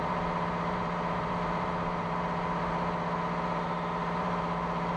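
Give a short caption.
Massey Ferguson 7624's 7.4-litre AGCO Power diesel engine running.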